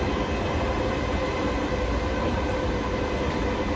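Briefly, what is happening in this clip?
E231 series 0 commuter train running at speed, heard from inside the passenger car.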